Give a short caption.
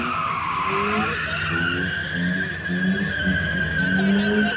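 A car doing donuts: its tyres squeal without a break as they slide, and the squeal wavers in pitch and swells louder a few times.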